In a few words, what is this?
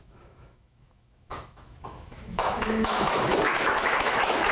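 applause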